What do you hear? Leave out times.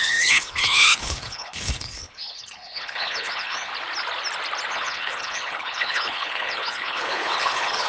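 A flock of birds chirping.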